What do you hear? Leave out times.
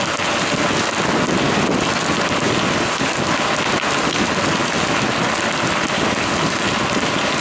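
Steady wind rush over the microphone of a moving bicycle, mixed with tyre hum on asphalt, and a few faint clicks now and then.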